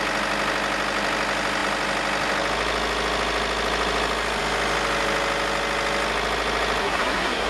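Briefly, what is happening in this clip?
Truck engine running and driving the hydraulics of a Tadano Super Z250 loader crane while the crane is worked. The steady running note's tones slide and shift several times as the boom moves.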